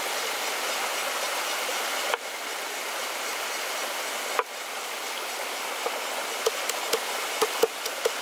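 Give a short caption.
Shallow stream running over rock ledges, a steady rush of water.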